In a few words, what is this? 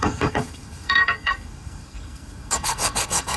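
file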